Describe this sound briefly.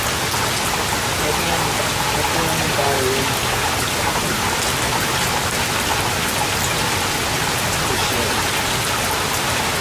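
Steady rain falling during a thunderstorm.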